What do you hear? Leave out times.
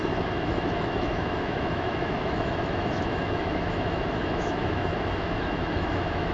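Steady wind noise rushing on an outdoor microphone.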